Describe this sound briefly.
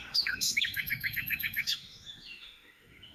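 A songbird singing.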